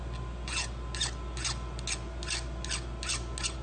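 Hand file scraping across the end of a cast ramrod pipe in short, even strokes, about two a second, filing off the thin flash left by the casting to make the end flush.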